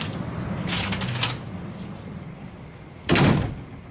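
Kitchenware handled at a counter: a few light clicks and a short rattle about a second in, then a louder clatter near the end.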